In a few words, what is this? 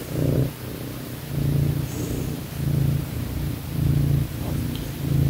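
cat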